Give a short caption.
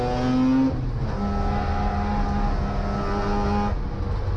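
Mazda RX2's 13B peripheral-port rotary engine racing at full throttle, heard from inside the cabin. Its note climbs in pitch through each gear and drops sharply at the upshifts.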